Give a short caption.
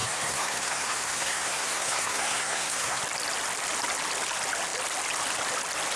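Shallow water running over stones in a mountain stream or lake edge: a steady rush of moving water.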